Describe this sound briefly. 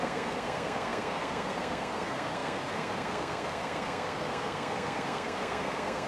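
Footsteps on a dirt trail.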